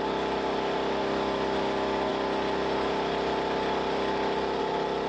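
Wen 56203i 2000-watt inverter generator running at a steady speed with eco mode off, loaded by a 13,500 BTU portable air conditioner whose compressor and fan run alongside it.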